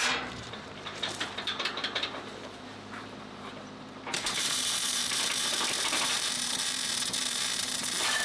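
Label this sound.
arc welding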